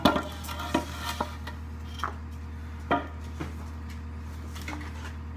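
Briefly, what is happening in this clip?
Scattered knocks and clatters of wooden boards being handled and set down against metal and concrete, a few sharp ones louder than the rest, over a steady low hum.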